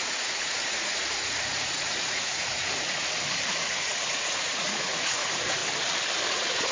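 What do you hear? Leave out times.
Shallow woodland creek running and trickling over rocks, a steady rushing hiss, with a few short sharp clicks.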